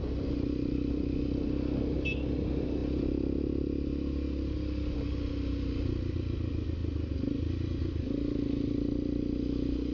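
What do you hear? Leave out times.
Motorcycle engine running steadily while being ridden, heard from on the bike, its note dropping and picking up again a few times. A rattle from the tyres and bike running over cobblestone paving runs underneath.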